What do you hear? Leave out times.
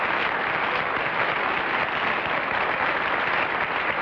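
Studio audience applauding: steady, dense clapping that holds an even level without letting up.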